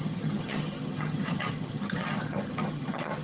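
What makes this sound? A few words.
kitten paws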